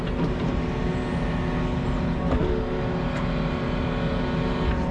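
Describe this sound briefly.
Diesel engine of a piece of earthmoving equipment running steadily under load, with a few light knocks.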